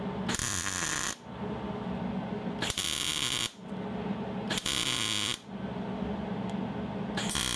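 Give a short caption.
MIG welder tack-welding a steel bracket onto a bent steel oil tube.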